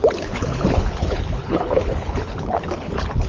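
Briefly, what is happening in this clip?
Double-bladed paddle strokes splashing and dripping beside an inflatable canoe.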